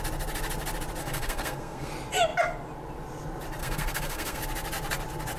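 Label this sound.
grater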